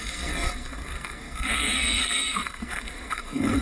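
Skeleton sled's runners sliding over the ice track, a low steady rumble with a brief hiss about halfway through and a soft thump near the end.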